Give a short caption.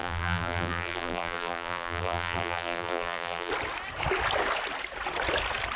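Water splashing and lapping around a small boat moving along, with irregular wind rumble on the microphone.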